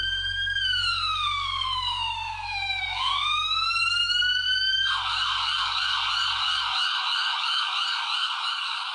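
Police-style siren wailing, its pitch rising and falling slowly, then switching about five seconds in to a fast warbling yelp. A low steady drone sits under it and stops partway through, and the siren fades near the end.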